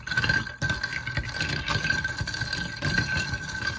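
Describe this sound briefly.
Ice cubes clinking and rattling against the sides of a glass mug of iced coffee and milk as a spoon stirs them through the liquid, with a faint steady ringing note throughout.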